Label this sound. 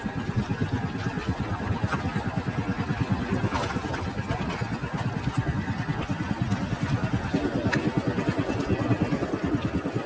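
motorcycle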